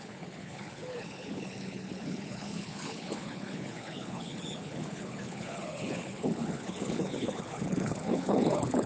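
Busy street noise: a motor vehicle's engine running steadily under people talking in the crowd. The voices grow louder and closer in the last few seconds.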